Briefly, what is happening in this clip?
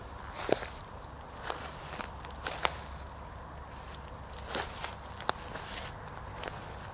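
Footsteps through dry forest leaf litter.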